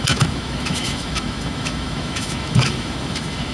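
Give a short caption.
Coloured pencils clicking and clattering a handful of times as they are handled, picked up and set down, over a faint steady hiss.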